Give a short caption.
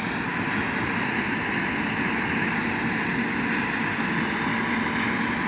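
John Deere S670 combine harvester running steadily as it harvests wheat: an even engine and threshing drone with no change in pitch.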